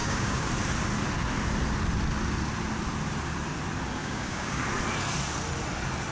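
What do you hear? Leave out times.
Road traffic.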